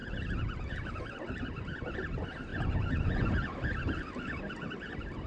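Wind buffeting the microphone on a small boat, with water washing against the hull.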